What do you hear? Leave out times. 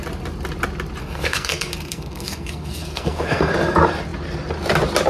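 A ration sports-drink packet crinkling and rustling as it is handled, with scattered light clicks and taps.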